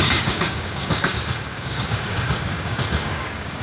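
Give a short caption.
Freight train of open gondola wagons passing, its wheels clicking over the rail joints.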